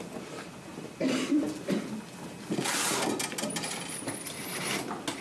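Cloth rustling and handling noise as a hospital gown and blanket on a patient manikin are moved, with one louder rustle about three seconds in.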